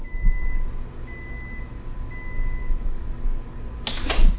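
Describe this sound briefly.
GE Profile Advantium oven-microwave finishing its timed cycle: the running hum cuts off.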